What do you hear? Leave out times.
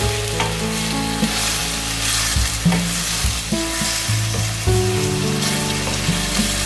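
Marinated beef strips and sliced onions sizzling steadily in hot oil in a stainless steel frying pan as they are stirred with a wooden spoon, with occasional sharp knocks of the spoon against the pan.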